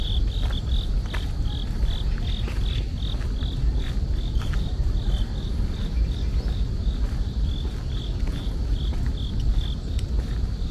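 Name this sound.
cricket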